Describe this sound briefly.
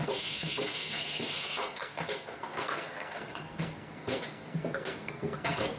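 Pneumatic ice cream cup-filling machine cycling.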